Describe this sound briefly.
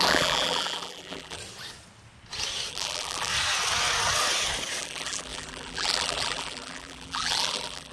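Radio-controlled truck running hard in uneven bursts of throttle: electric motor whine and drivetrain noise, easing off briefly several times.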